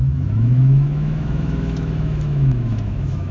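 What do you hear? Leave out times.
1997 Mustang Cobra's 4.6-litre DOHC V8 heard from the cabin, revving up and dropping back several times as it is shifted up through the gears with a Hurst shifter.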